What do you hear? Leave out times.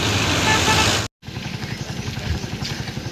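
A motor vehicle's engine running, with a broad hiss of road or wind noise.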